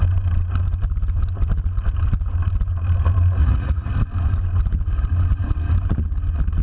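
Mountain bike filmed from a camera clamped to its lower swing-arm: a heavy, steady rumble with constant rattling as the bike runs over the dirt trail. Near the end come several hard knocks and a short ringing tone, and the rumble cuts off: the camera mount breaking and the camera tumbling off the bike.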